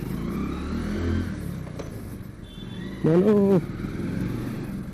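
Motorcycle engine running under way with street traffic noise around it. About three seconds in, a loud vehicle horn blasts for about half a second.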